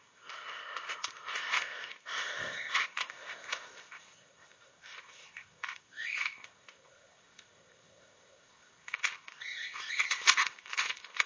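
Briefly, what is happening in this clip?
A plastic 3x3 Rubik's cube being turned by hand: bursts of quick clicking and rattling as the layers are twisted, broken by short pauses.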